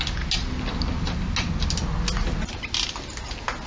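Scattered light clicks and ticks of a socket ratchet and metal tools working the 10 mm bolts on an engine's valve cover, irregularly spaced.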